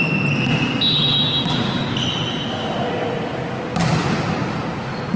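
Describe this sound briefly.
Indoor volleyball rally: several sharp smacks of the ball against hands and arms, short high squeaks of sneakers on the court floor, and players' voices.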